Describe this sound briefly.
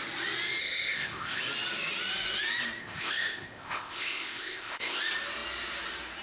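Electric motors of RC drift cars whining, their pitch rising and falling over and over as the cars speed up and ease off through the corners, over a steady high hiss.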